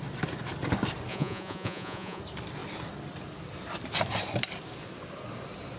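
Cardboard oil-filter box and plastic bag being handled as a new spin-on oil filter is slid out of its box: rustling and scraping with a few sharp knocks, two of them close together about two-thirds of the way through.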